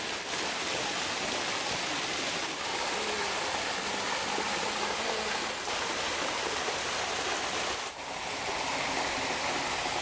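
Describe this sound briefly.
Steady rushing of a small waterfall and its stream, dipping briefly a couple of times.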